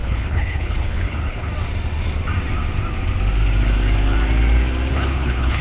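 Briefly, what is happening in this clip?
Motorcycle engine running at low speed under a low rumble.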